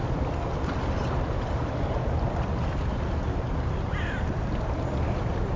Franziska-Retzinger-Promenade, Wiesbaden, Deutschland - Plätschern des Rheins am Ufer
Plätschern des Rheins am Ufer in der nähe der Mainmündung. Fluglärm. Vogelstimmen.
11 May 2019, 14:22